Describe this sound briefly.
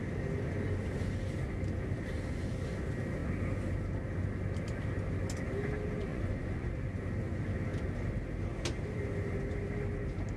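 Interior running noise of an SJ X40 double-deck electric train at speed: a steady low rumble and hum, with a few sharp ticks.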